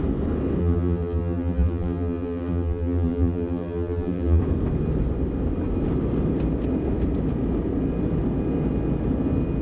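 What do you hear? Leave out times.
An Airbus A320 in flight, heard from inside the cabin over the wing: the steady roar of the jet engines and rushing air, with a steady hum running through it.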